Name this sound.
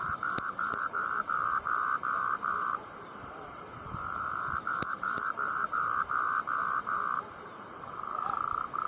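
frog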